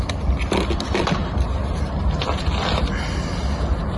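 Gloved hands working bait through a plastic tube and bait mesh: a few faint clicks and scrapes in the first second and a half, then a soft rustle near the end, over a steady low rumble.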